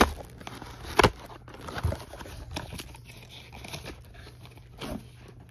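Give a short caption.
A small cardboard product box being handled and opened: rustling and crinkling packaging with scattered sharp clicks and knocks.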